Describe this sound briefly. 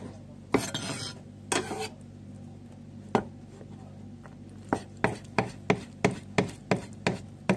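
Kitchen knife chopping shiitake mushrooms on a plastic cutting board.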